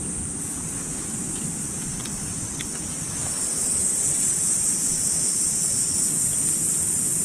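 Steady high-pitched insect chorus, with a low rumble of wind on the microphone under it; the chorus grows louder about four seconds in.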